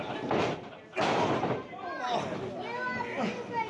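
Thuds of a pro-wrestling bout in the ring, a wrestler's body and strikes hitting the canvas, sharp and loud about a second in and again just before the end, among shouting voices of a small crowd.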